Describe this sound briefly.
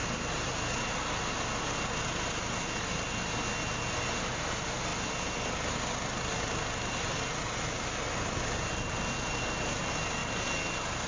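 Eurocopter EC135-type helicopter running on the ground at idle: a steady turbine whine over constant rotor and engine noise.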